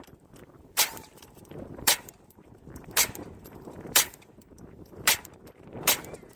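.22 rifle firing .22 Long Rifle rounds one at a time, about eight sharp shots at roughly one-second intervals.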